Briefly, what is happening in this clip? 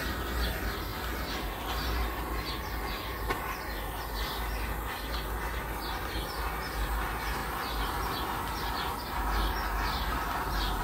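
Small butane torch hissing steadily as it is passed over wet poured acrylic paint, with birds chirping in the background.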